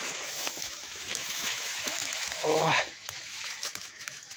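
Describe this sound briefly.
Footsteps and rustling through dry grass and undergrowth.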